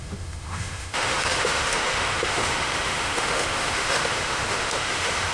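Raw duck pieces frying in a wok over a wood fire: a steady sizzling hiss with scattered crackles, starting abruptly about half a second in.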